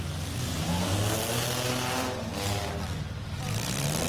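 Demolition derby truck engines revving, their pitch rising and falling.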